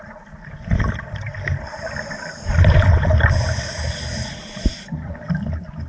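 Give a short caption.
Scuba diver breathing through a regulator underwater.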